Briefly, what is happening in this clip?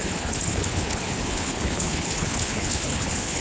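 Steady light rain falling on paving.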